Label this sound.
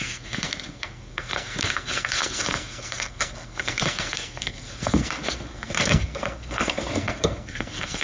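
plastic bag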